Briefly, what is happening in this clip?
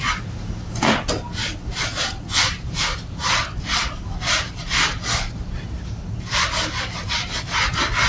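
Hand scrub brush worked back and forth over a wet rug mat.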